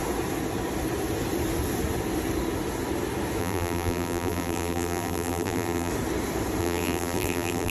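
Hot oil sizzling and bubbling steadily in a large wok as banana fritters deep-fry and strands of batter are drizzled in.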